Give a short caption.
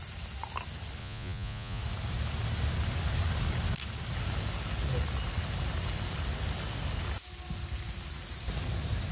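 Chicken, egg and vegetables sizzling steadily in a clay frying pan over a fire.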